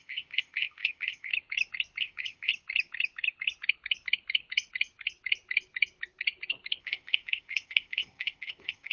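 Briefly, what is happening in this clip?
Barn owl twittering.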